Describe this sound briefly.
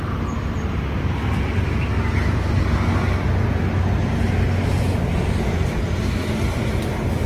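Steady low rumble of distant road traffic.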